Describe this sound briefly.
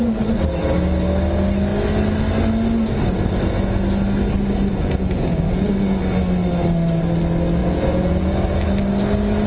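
Rally car engine heard from inside the cabin at speed on a special stage.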